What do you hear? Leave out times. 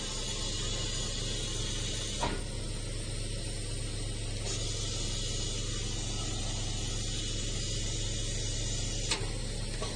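Hydraulic system of a car carrier trailer lowering its deck.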